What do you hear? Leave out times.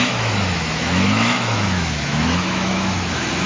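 Land Rover Discovery's diesel engine revving hard as the 4x4 fights to climb out of deep mud under tow.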